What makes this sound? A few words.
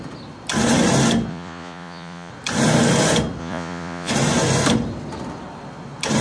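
gin pole lift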